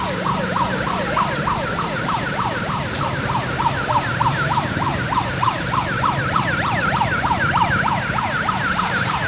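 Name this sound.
siren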